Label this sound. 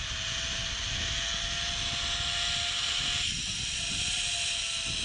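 zip line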